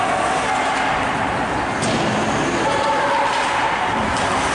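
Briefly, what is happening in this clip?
Ice hockey rink during play: a steady din with a few sharp stick-and-puck clacks, about three in all, and faint voices in the background.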